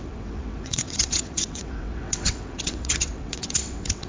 Sound effects > Objects / House appliances
Sound of keys rustling at random speed and rhythm. Recorded on a sm57